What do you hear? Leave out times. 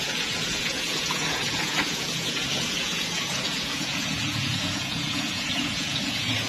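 Steady rush of running water.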